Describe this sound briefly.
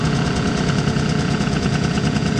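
Two-stroke scooter engine held at full throttle at steady high revs.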